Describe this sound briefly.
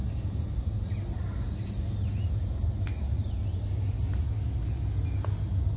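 Steady ambience: a high, even drone over a low hum, with scattered short, high chirps now and then.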